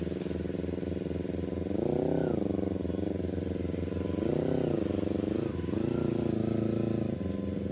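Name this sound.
motorcycle engine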